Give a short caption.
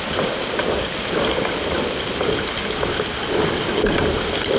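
Underwater ambience through a speargun-mounted camera's housing: faint scattered clicks and crackles over a low hiss.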